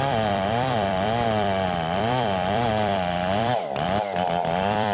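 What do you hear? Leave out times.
Chainsaw running under load, ripping lengthwise through a coconut palm log.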